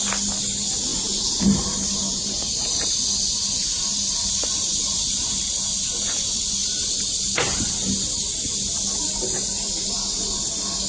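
Steady high-pitched chorus of insects, with a dull knock about one and a half seconds in and a sharp click about seven and a half seconds in.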